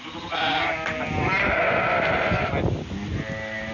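Sheep bleating in a crowded straw-bedded pen: several wavering bleats overlap, the loudest in the middle, over the shuffling of the flock.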